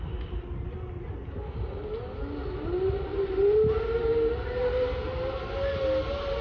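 Outdoor warning siren winding up: its tone rises over a second or two, then holds steady.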